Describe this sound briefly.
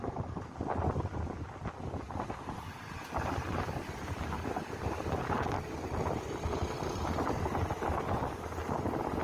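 Riding a motorbike through city traffic: the engine running under steady wind buffeting on the microphone.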